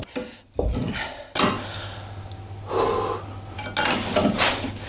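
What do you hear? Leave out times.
A man breathing hard and sighing several times, with faint knocks and clinks before the breaths start.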